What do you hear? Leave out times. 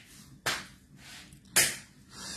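Three short breathy hisses from a person pausing between sentences.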